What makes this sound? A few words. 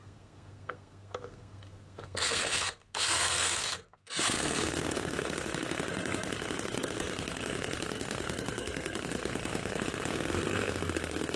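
model engine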